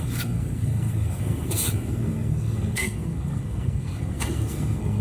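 A few light clicks and clinks of serving utensils against a large aluminium pot and a plastic plate as fried rice vermicelli is dished out, over a steady low rumble.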